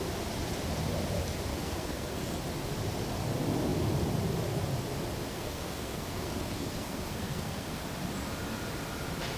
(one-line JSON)
{"title": "berlin wall of sound-near vivantes klinikum j.dickens160909", "latitude": "52.57", "longitude": "13.15", "altitude": "34", "timezone": "Europe/Berlin"}